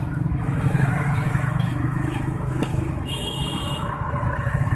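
A steady low rumble with a few sharp crackles from a wood fire, and a short high-pitched beeping tone lasting under a second about three seconds in.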